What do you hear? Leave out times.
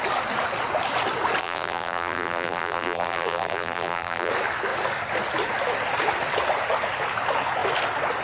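Small woodland creek flowing steadily, a continuous even rush of water.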